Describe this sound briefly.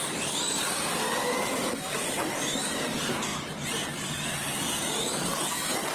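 Radio-controlled monster trucks racing.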